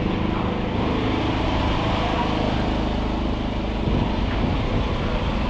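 Steady low drone of a river cruise boat's engine running.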